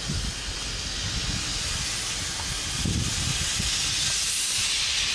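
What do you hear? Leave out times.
Steam locomotive letting off steam.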